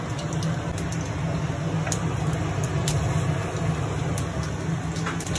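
Seeds sizzling in hot oil in a stainless-steel kadai, with a few scattered faint crackles over a steady low hum.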